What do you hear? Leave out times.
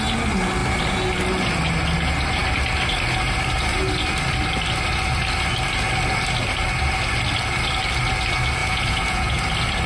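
Chicken pakodi deep-frying in hot oil in a kadai: a steady sizzle with fine crackling.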